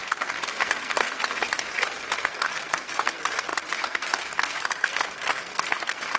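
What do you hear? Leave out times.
Applause from the concert audience and the accordion orchestra on stage: dense, steady clapping.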